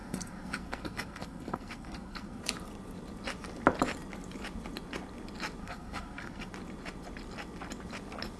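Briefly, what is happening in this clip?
Close-miked eating: chewing and biting on chicken, noodles and bell peppers, a steady run of small wet mouth clicks.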